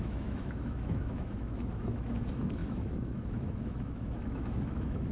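Wind buffeting the microphone over the wash of choppy sea around a boat, a steady rumbling noise.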